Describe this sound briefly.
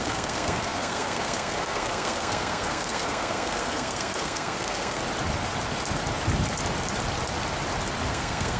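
Steady rain falling, an even hiss of drops that holds at one level throughout.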